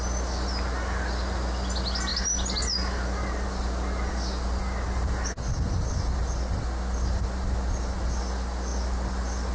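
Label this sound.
house martin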